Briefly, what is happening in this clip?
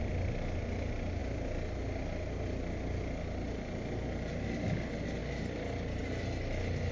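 An electric carpet machine's motor runs with a steady low hum and a thin whine.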